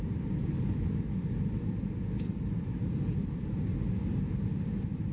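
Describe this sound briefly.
Steady low rumble of an Airbus A320-214's cabin heard from a window seat behind the wing: the engines at reduced power and the rush of air over the fuselage during the descent to land.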